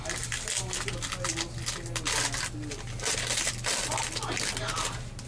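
Plastic bag and foil trading-card pack wrappers crinkling as hands scoop and push them around: a run of irregular crackles, loudest a few times near the middle, over a steady low hum.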